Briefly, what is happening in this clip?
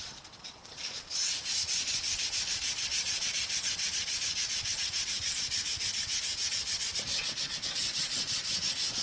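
Dry hand sanding with 220-grit sandpaper backed by a folded Scotch-Brite pad on the primed steel grill, in quick, steady back-and-forth strokes. This is the first sanding of the cured primer, levelling out its orange peel.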